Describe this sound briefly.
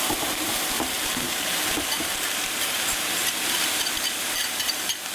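Raw minced beef sizzling steadily as it goes into hot oil and softened vegetables in a pot, with light clicks as a wire whisk stirs it.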